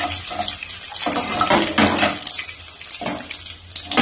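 Whole spices (bay leaves, dried red chillies, fenugreek and cumin seeds) sizzling in hot oil in a non-stick kadai as the tempering (phoron) fries, stirred with a wooden spatula that scrapes the pan a few times.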